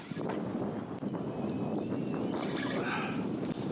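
Wind buffeting the microphone and choppy water slapping against a kayak while a hooked redfish is fought beside the boat, with scattered knocks and a louder burst of noise about two and a half seconds in.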